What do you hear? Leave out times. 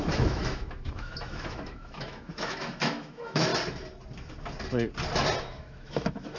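Metal gas barbecue grill being pushed and wrestled into a vehicle's cargo area. Its panels knock repeatedly against the door frame and interior, with a few longer scraping, rattling stretches as it is shoved.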